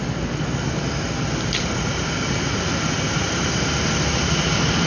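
Steady background hiss with a thin, high, steady tone and one short click about one and a half seconds in; no yowling or hissing from the cats.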